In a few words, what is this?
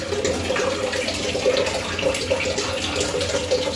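water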